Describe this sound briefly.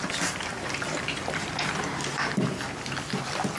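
Several puppies eating mushy food together from a stainless steel feeding pan: a continuous, busy run of wet lapping, chewing and smacking, with many sharp, irregular clicks.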